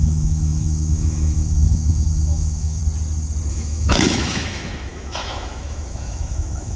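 A single shotgun shot, fired by a shooter at a clay-target station, about three and a half seconds in, with a trailing echo.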